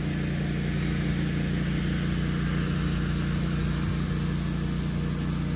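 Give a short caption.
Woodmizer LT15 GO portable band sawmill's gasoline engine running steadily.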